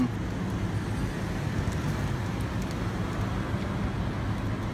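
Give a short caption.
Steady street traffic noise with a constant low hum, and a few faint clicks.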